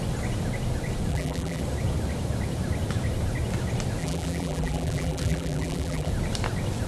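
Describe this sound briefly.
Woodland ambience.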